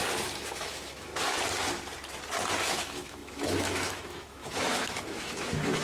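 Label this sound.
footsteps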